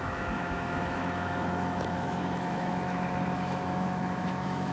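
A motorboat engine far below, a faint, steady drone as the boat crosses the lake.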